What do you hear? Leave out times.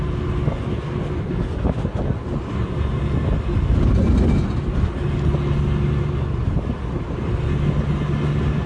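Steady noise of a moving road vehicle: an engine hum that comes and goes under rushing air.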